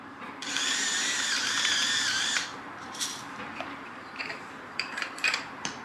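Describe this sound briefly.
Salter battery-powered electric pepper mill whirring as it grinds black pepper.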